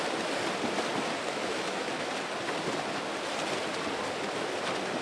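Water polo players swimming and splashing, a steady churn of water.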